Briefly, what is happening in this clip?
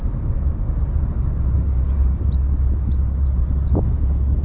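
Wind buffeting the camera microphone.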